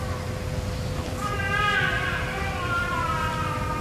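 A high-pitched, drawn-out vocal cry that begins about one and a half seconds in and slowly falls in pitch, over a steady electrical hum.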